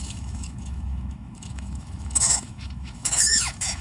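Hamster eating and shifting in wood-shavings bedding: faint crunchy chewing, then from about two seconds in several loud crackling scrapes and rustles in quick succession.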